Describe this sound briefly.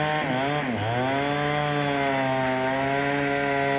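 Two-stroke petrol chainsaw running under load as it cuts through a large log, its engine note steady with the hiss of the chain in the wood.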